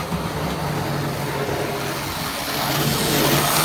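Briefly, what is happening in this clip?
Tri-ang R.357 Class 31 model diesel locomotive running round an OO gauge layout: its electric motor gives a steady hum, and the wheels run over the track.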